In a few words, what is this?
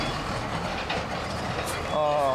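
vehicle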